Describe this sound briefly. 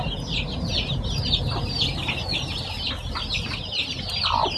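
A brood of newly hatched chicks peeping constantly: a dense chorus of short, high cheeps, each sliding down in pitch. Now and then it is joined by a lower call from the broody hen.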